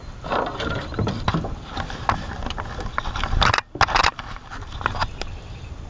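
Scattered clicks, scrapes and knocks from an angler shifting against an aluminum jon boat while lowering a largemouth bass over the side to release it. A louder cluster of sharp knocks comes about three and a half seconds in.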